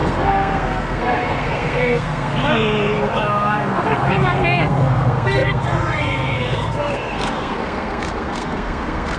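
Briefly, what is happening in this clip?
Several people talking and calling out over one another, too indistinct to make out, over steady road traffic noise.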